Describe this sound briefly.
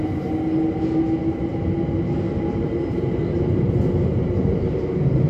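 Inside a London Overground Class 378 electric train as it accelerates: the traction motor whine climbs slowly in pitch while the rumble of wheels on track grows steadily louder, over a steady high whine.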